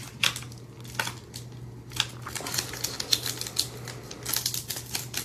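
Foil wrapper of a Topps Chrome trading-card pack crinkling and tearing as it is peeled open by hand, in scattered crackles that grow busier near the end. The wrapper resists opening the usual way.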